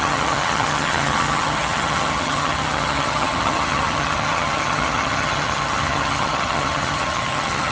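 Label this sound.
vehicle traffic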